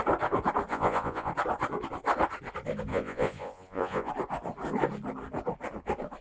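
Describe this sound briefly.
Fingertips scratching quickly through thick hair at the scalp, a dense run of fast strokes.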